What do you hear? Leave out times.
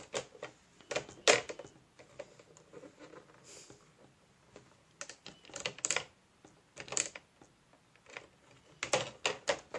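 Plastic laptop screen bezel being pressed onto the display lid.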